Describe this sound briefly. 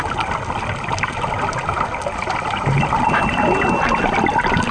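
Scuba regulator breathing heard underwater.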